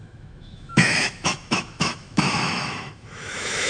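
A man's wordless breathy reaction: a few short puffs of air through the nose about a second in, then two long exhales.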